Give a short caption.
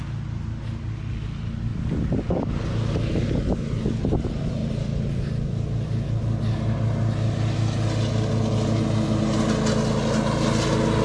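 Ride-on mower's engine running steadily, growing louder as the mower drives closer.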